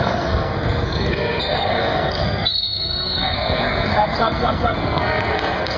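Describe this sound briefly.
Indoor basketball game on a hardwood gym floor: a ball dribbling and players talking and calling out, echoing in the large hall.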